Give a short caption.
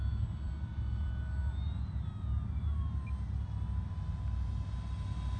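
Electric motor and propeller of an E-flite PT-17 radio-controlled biplane whining in flight. Its pitch rises and falls in smooth steps several times as the throttle is changed and the plane passes. Underneath runs a steady low rumble of wind on the microphone.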